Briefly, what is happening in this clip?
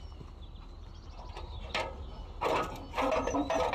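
Aluminium extension ladder clanking as someone climbs it.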